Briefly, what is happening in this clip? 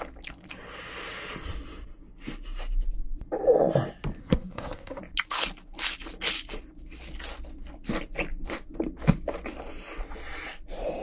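Close-miked chewing of fried chicken: dense crunching of the crisp coating and wet mouth sounds, with loud clicks and crackles all through.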